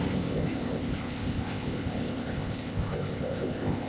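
Steady rushing of water from a small waterfall into a rock pool, with faint voices underneath.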